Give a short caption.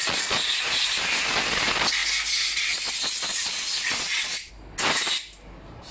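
Compressed-air blow gun blasting into a motorcycle cylinder head.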